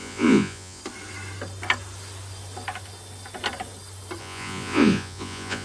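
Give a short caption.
Seized alternator turned over by hand with a wrench on its pulley: irregular clicks and short scraping squeaks from the stator rubbing on the field magnet, over a steady low hum.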